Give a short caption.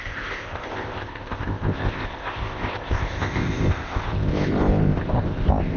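Wind rushing over the microphone while a Specialized Epic 8 Evo mountain bike rolls along a dry dirt singletrack, its tyres running over dirt and gravel.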